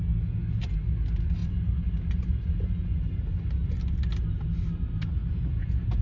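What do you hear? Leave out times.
Freight train of covered hopper cars rolling past: a steady low rumble with scattered sharp metallic clicks and clanks.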